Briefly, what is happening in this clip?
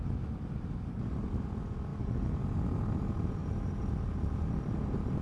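Honda Grom's 125 cc single-cylinder engine running while cruising along a road, heard from on the bike.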